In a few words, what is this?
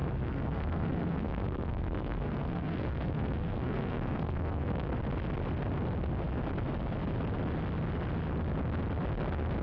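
quadcopter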